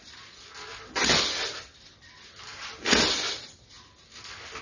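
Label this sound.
breathing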